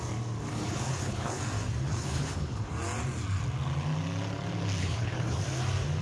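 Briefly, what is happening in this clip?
Several demolition-derby pickup truck engines revving hard at once. Their overlapping pitches keep climbing and falling as the trucks push and pull against each other.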